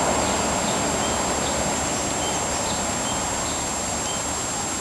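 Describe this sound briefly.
Steady outdoor hiss beside a pond.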